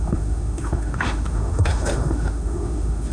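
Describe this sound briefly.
Close-miked chewing of soft chocolate-glazed sponge layer cake, with many sharp mouth clicks at irregular intervals.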